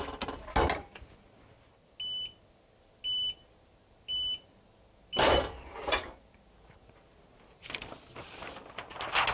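Hotronix heat press closing with a clunk about half a second in, then its timer beeping three short times, about once a second, to signal the end of the dwell. The upper platen then opens with a louder clunk, and the paper cover sheet rustles near the end.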